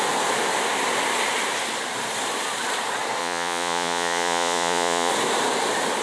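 Steady rush of ocean surf, swelling and easing slowly, that cuts off suddenly at the very end.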